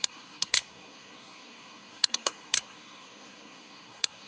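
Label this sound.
computer mouse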